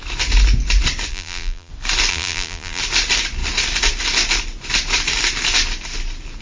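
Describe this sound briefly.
GAN 11 M Pro 3x3 speedcube being turned at speed.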